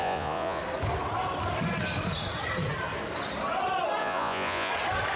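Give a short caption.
Basketball being dribbled and bouncing on a hardwood gym floor during a game, under continuous shouting and chatter from players and spectators, echoing in a large gymnasium.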